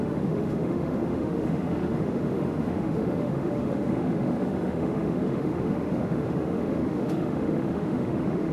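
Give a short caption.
Boeing 737-700 cabin noise heard from a seat by the wing: the CFM56-7B jet engines and rushing air making a steady, even noise during the climb-out.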